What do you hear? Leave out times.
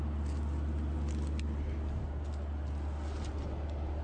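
Excavator's diesel engine running steadily as a low drone while the bucket digs into the dirt pile, with a few scattered light clicks.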